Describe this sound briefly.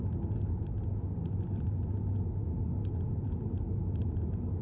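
Steady low rumble of a car driving at road speed, engine and tyre noise heard from inside the cabin, with light scattered ticks over it.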